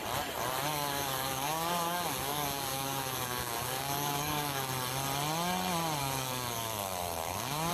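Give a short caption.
Chainsaw engine running, its pitch rising and falling again and again as it revs up and drops back.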